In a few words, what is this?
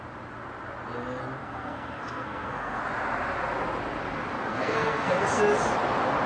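traffic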